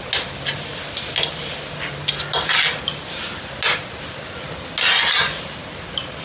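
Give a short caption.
A fork and knife clinking and scraping against a plate as fried salmon is cut.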